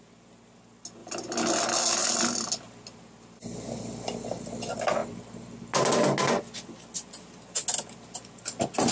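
A lawn mower's rear wheel spun by hand on its freshly oiled axle, whirring as it turns freely. It is followed by a louder rattle about six seconds in and several short clicks and knocks.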